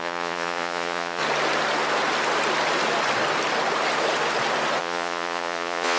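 Fast river current rushing and churning over rocks, a steady rushing noise with no letup.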